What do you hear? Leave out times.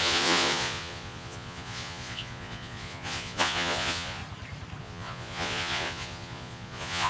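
Machete chopping a banana plant's stalk: scattered sharp knocks, among the rustling and crackling of dry banana leaves being pulled and handled.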